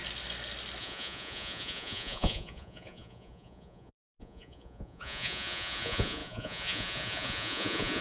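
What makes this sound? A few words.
water tap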